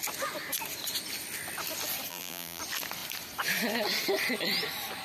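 White Aseel rooster clucking in a short run of calls about two-thirds of the way in. Before that there are only faint outdoor sounds and a few sharp clicks.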